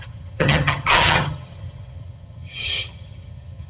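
A door banging shut: a short knock about half a second in, then one loud thud about a second in, followed by a brief soft rustle near the end.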